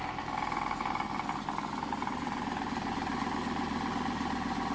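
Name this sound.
truck engine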